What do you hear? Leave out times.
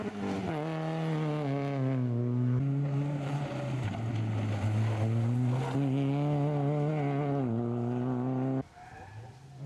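Peugeot 206 rally car driven hard on a tarmac special stage, its engine revs climbing and dropping again and again through gear changes and lifts.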